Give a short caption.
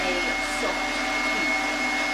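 Kenwood stand mixer running at speed, its whisk beating egg whites in a stainless steel bowl under a plastic splash guard.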